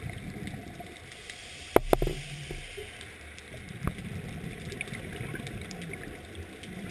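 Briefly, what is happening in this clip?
Scuba breathing underwater, muffled through the camera housing.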